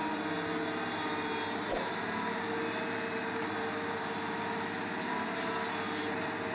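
Doosan DX225LCA tracked excavator's diesel engine running steadily under load as it dumps and swings, a constant drone with several steady tones. A single sharp knock about one and a half seconds in.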